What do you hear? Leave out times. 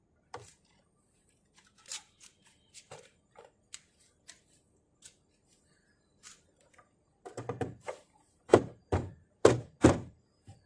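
Audi A4 B8 rear door trim panel being pressed back onto the door: scattered plastic clicks and knocks as it is handled and its retaining clips go in.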